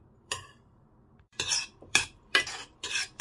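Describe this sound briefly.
Metal spoon scraping and clinking against a stainless steel saucepan, stirring butter as it melts.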